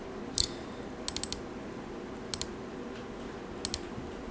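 Computer mouse clicking: a louder single click, then a quick run of about four and a few scattered pairs, over a faint steady hum.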